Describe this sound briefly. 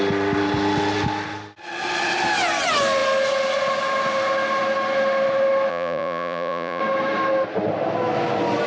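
High-revving Formula 1 engine accelerating on track, its pitch climbing in steps with each upshift.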